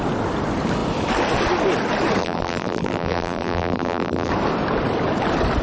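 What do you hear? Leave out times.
Heavy Baltic surf.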